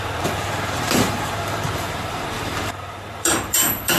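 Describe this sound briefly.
Hand tools clinking and knocking on the steel frame of an industrial sewing-machine stand during assembly.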